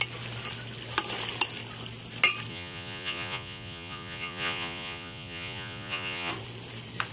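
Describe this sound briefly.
Steel ladle stirring mutton and whole chillies in an aluminium pot, with frequent clinks and scrapes of the ladle against the pot over a steady sizzle of the meat frying.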